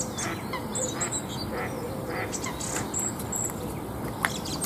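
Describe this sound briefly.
A carp rod being cast.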